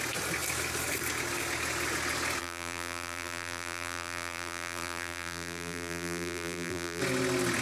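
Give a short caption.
Nissan Patrol engine running at low revs off-road.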